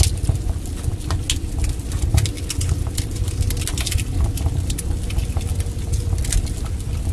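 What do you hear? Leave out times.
Wood fire burning in a fireplace: a steady low rumble of flames with irregular sharp crackles and pops from the burning logs.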